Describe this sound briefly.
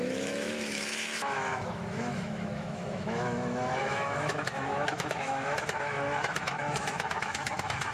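Toyota Land Cruiser engines revving hard and unevenly, the pitch rising and falling as the vehicles slide sideways through soft sand on dunes, with voices over the top.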